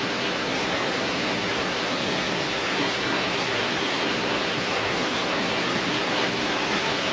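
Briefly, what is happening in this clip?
Steady rushing hiss of a tall cascading waterfall, Bridal Veil Falls, about 60 metres high.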